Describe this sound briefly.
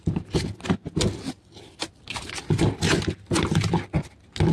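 Masking tape being pulled off the roll and pressed around a lithium-ion cell pack: short, irregular ripping rasps, with handling of the taped pack between them.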